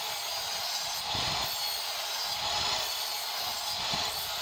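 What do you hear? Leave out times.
Sliding compound miter saw cutting a series of kerfs into a pine board to clear a notch. The motor whine spins up and winds down with each cut.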